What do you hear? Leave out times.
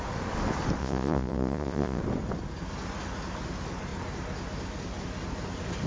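Gusty wind buffeting the microphone: a continuous low rushing that swells and eases.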